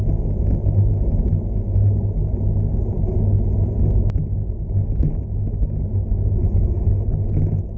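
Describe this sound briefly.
Steady low rumble of wind buffeting the camera microphone, mixed with the tyre noise of a gravel bike on Panaracer GravelKing SK 700x43 tyres rolling fast down a dirt road. Scattered small clicks and rattles sound from gravel and the bike.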